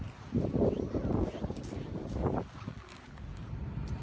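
Wind buffeting a phone's microphone in gusts, a long rush about half a second in and a shorter one near the middle.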